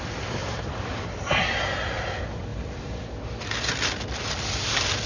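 Thin plastic grocery bag crinkling and rustling as hands rummage through vegetables in it, thick from a little past halfway in, after a shorter rustle near the start; a steady low car-interior rumble lies underneath.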